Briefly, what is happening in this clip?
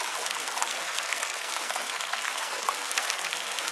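Creek water flowing and babbling steadily, a continuous rush of water with small splashes and gurgles throughout.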